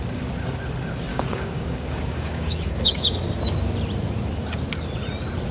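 A songbird sings one short, rapid phrase of high chirps about two and a half seconds in, with a fainter call a couple of seconds later, over steady low outdoor background noise.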